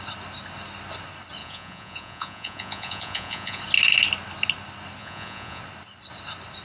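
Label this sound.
clicking sound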